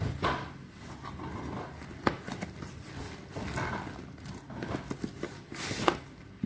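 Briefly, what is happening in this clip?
Handling noises from unpacking a cardboard box with a utility knife and pulling out a folded Intex vinyl inflatable.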